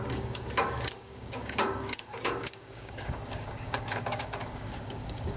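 Camera handling noise: rustling of the microphone against clothing, with scattered clicks and knocks throughout.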